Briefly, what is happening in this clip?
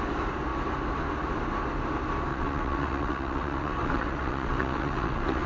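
Steady road and tyre noise of a car driving on a wet highway, heard from inside the cabin.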